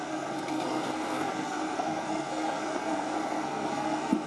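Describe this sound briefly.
Timberpro TF840B forwarder's diesel engine running under load as its hydraulic crane works, with a steady hum that grows slowly louder. A single sharp knock comes late on.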